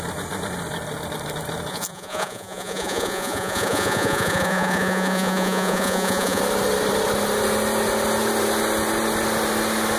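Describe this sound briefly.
Outboard motor on a Canestrari Fórmula runabout running at low revs.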